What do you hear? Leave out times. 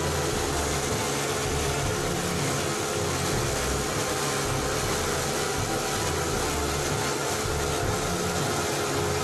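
Miniature supercharged V8 model engine in an RC boat running steadily.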